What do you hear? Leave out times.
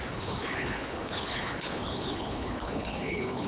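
Outdoor ambience of small birds singing: several bursts of high chirping and twittering over a steady background hiss.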